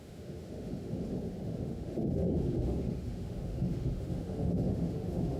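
Thunder and rain ambience: a low rushing noise that builds up, with the loudest roll of thunder about two and a half seconds in and smaller rolls after it.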